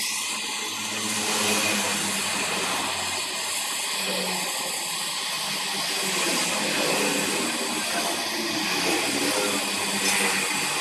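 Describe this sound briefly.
Acetylene gas welding torch flame hissing steadily as it heats aluminium scrap in a small can to melt it down.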